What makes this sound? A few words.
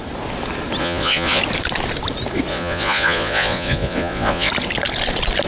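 water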